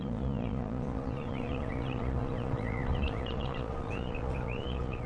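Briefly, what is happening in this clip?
Outdoor birdsong: several small birds chirping in short rising and falling calls, over a steady background hiss and a faint steady hum.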